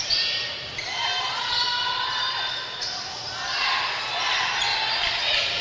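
Basketball game sound in a gym: a crowd murmuring, with a ball bouncing and short sneaker squeaks on the court.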